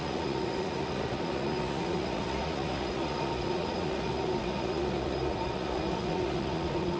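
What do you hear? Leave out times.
Steady mechanical hum and rumble of a gondola cable car, with a constant humming tone over it.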